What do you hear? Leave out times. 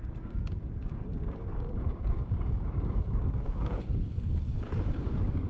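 Wind buffeting the action-camera microphone as a Specialized Turbo Levo electric mountain bike rolls fast down a dirt trail.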